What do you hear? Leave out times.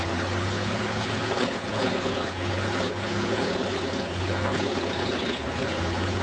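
Large drum wood chipper running under load, its spiked feed roller drawing in a tree trunk to be chipped. It makes a loud, steady machine din.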